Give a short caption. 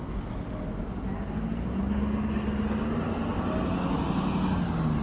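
City street traffic.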